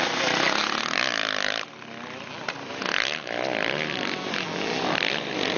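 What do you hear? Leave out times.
KTM 250 two-stroke dirt bike engines revving up and down through the gears.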